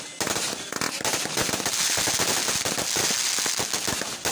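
Aerial fireworks going off in rapid succession: many sharp bangs and crackles overlapping, with a denser crackling hiss around the middle.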